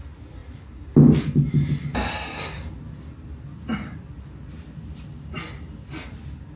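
Forceful, rhythmic exhalations of a man swinging a 100-pound kettlebell: one long hiss of breath and then short puffs, one per swing. About half a second in comes a loud, sharp knock with a short low ringing after it.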